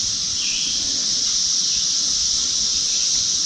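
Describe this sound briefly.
Steady, high-pitched chorus of insects, with a couple of faint short chirps above it.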